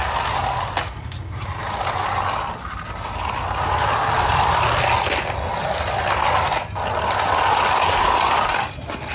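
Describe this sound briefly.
Toy remote-control cars driving on rough concrete.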